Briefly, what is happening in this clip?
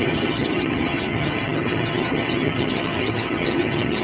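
Metal lathe boring out a wheel hub with a boring bar.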